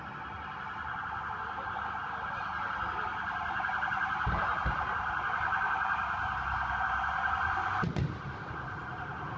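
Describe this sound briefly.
Fireworks going off.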